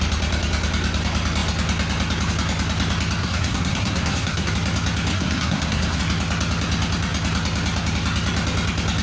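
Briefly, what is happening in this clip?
Old Petter single-cylinder diesel engine running steadily while driving a dynamo to generate electricity, with a fast, even firing beat.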